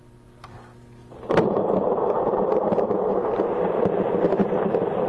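Thunder: a sudden sharp crack about a second in, then a loud rolling rumble that cuts off abruptly at the end.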